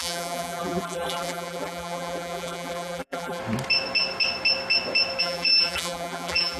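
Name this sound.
RF device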